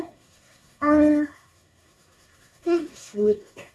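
Voices in a small room: a spoken phrase trailing off at the start, one short held vocal sound on a level pitch about a second in, and a few brief spoken sounds near the end.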